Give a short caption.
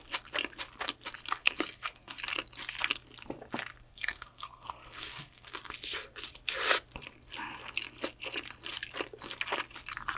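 Close-miked chewing and crunching of shrimp pizza with a crisp crust, with wet mouth sounds and bites throughout.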